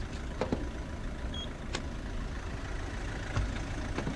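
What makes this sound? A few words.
paint thickness gauge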